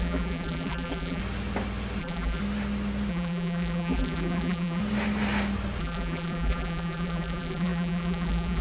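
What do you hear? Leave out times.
Chevrolet Colorado ZR2 Bison pickup's engine running at a low, steady idle as the truck creeps its front wheel up a steel flex ramp, with a few scattered light clicks and knocks.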